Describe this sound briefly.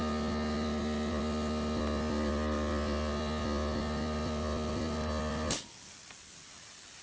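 An air compressor's motor hums steadily under the hiss of a spray gun.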